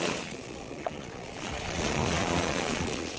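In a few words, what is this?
waves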